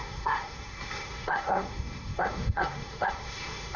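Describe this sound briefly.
A cat meowing over and over: about twenty short, chirpy meows.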